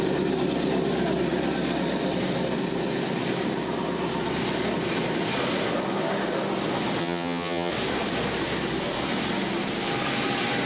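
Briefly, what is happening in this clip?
A green early-1970s Plymouth 'Cuda's V8 idling steadily as the car creeps forward at walking pace.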